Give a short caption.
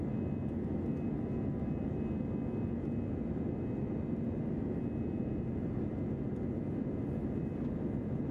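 Steady jet engine and airflow rumble heard inside the cabin of an Airbus A320 climbing out after takeoff, with a low hum and a few faint steady whines over it.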